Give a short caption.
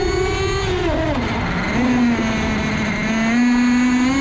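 Kyosho AMG GT3 nitro RC car's KE25 two-stroke glow engine revving at high pitch.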